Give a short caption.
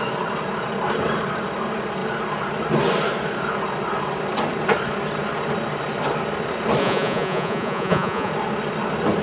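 Mack automated side-loader garbage truck running at the curb while its arm picks up and tips a roll-out garbage bin.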